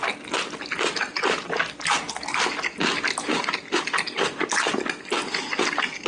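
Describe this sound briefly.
A person crunching and chewing a big mouthful of Korean kimchi close to the microphone, with crisp irregular crackles and wet mouth sounds.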